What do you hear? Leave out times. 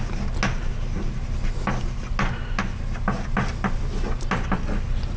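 Chalk writing on a blackboard: a string of irregular short taps and scratches as words are written, over a low steady room hum.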